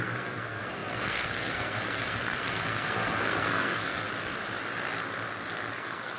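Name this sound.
motorcycle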